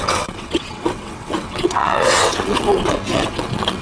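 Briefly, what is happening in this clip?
Close-up chewing and biting of food: saucy eggplant, a piece of crispy sweet-and-sour pork and rice, in many small clicks.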